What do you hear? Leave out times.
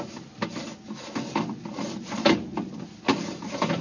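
Irregular plastic clicks and knocks with rubbing as the upper part of a Kenmore 70 Series washer's two-piece agitator is turned by hand on its base, right after it has been refitted.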